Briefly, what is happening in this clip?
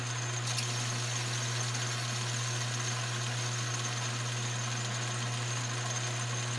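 Metal lathe running steadily, its motor and drive humming as it spins a brass bar.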